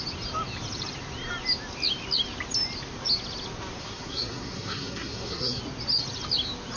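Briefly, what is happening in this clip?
Wetland bird chorus: many short high chirps, whistles and buzzy trills from small birds, over a steady low rumble.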